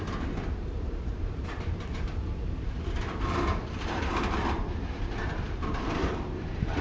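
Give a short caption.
Freight train rolling through: a steady low rumble with repeated clacks of the wheels over the rail joints.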